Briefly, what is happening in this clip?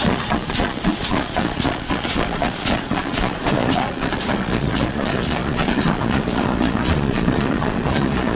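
GWR 2-8-0 tank steam locomotive working a passenger train.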